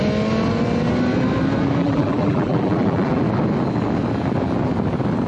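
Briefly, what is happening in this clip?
BMW S1000R's inline-four engine heard from on board at speed, with a steady wind rush.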